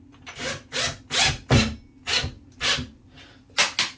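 Cordless impact driver driving a screw through a towel-ring base plate into a wall anchor in about six short trigger bursts, then a quick run of sharp clicks near the end.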